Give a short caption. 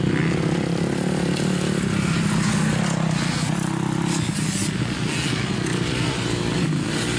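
Motocross bike engines racing around a dirt track, several bikes at once, the pitch rising and falling as the riders rev, shift and back off.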